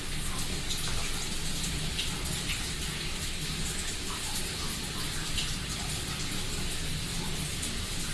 stolzembourg, old copper mine, water dripping
The sound of dripping water inside a side drift of the mine. - La mine de cuivre - De Kuipermijn
Stolzemburg, alte Kupfermine, Wassertropfen
Das Geräusch von tropfendem Wasser in einem Seitenteil der Mine.
Stolzembourg, ancienne mine de cuivre, eau qui goutte
Un bruit d’eau qui goutte dans une galerie latérale de la mine.
Project - Klangraum Our - topographic field recordings, sound objects and social ambiences